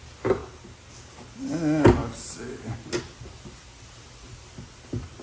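A few sharp clicks and knocks as the end fitting of a gas hood strut is twisted and pressed onto its ball stud, the loudest about two seconds in. A short grunt comes just before it.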